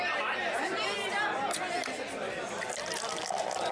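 Several people's voices chattering, with a few sharp clicks about halfway through and near the end.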